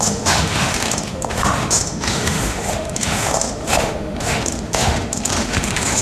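A spoon stirring and scraping soaked sticky rice and boiled dried corn kernels around a stainless steel bowl, the grains rattling against the metal in repeated strokes, about two a second.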